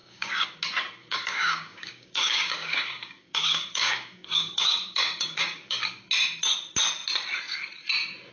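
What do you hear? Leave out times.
A spoon tapping and scraping against glass in many quick clicks as thick yogurt is scooped out of a glass container into a glass bowl.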